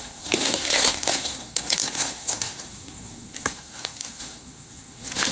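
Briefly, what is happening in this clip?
Dry thorny brush and leaf litter rustling and crackling in irregular bursts as sticker-bush stems are pushed aside, with sharp twig snaps now and then.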